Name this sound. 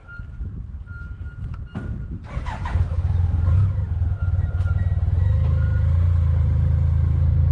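motorcycle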